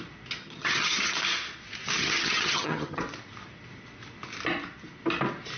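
Tarot cards being handled and shuffled: two rustling bursts of about a second each, starting about a second in, then a few shorter card rustles near the end.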